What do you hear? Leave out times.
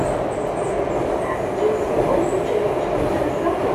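Singapore MRT metro train heard from inside the carriage while running, a steady loud rumble of wheels and motors.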